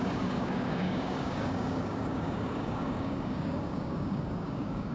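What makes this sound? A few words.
subway train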